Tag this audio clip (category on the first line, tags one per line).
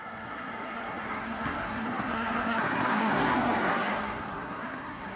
Sound effects > Vehicles
passing-by
studded-tires